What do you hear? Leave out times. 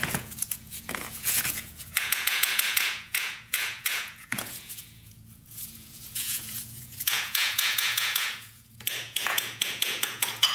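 A screwdriver backing small screws out of a carburetor's float bowl: two stretches of gritty metal scraping as the screws turn, with several sharp clicks and taps as screws and tool are put down on cardboard.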